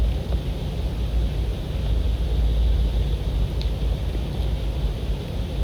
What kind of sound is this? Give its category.
Soundscapes > Indoors